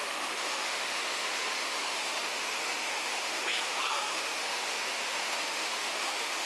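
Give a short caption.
Steady rush of flowing water, as from a stream or weir.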